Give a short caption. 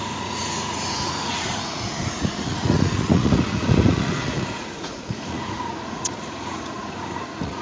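Steady running noise of a moving vehicle that the microphone rides on.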